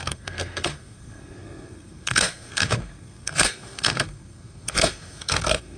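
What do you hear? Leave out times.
Stapler-style manual handheld sewing machine squeezed stitch by stitch through paper cardstock, each squeeze a sharp click, with fainter clicks between.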